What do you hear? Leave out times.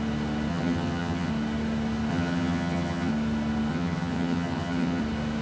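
Sugarcane mill drive running under load: a large electric motor fed by a Vacon NXP variable-frequency drive, turning the mill through a big gearbox. It gives a loud, steady hum with several steady tones over the machinery noise.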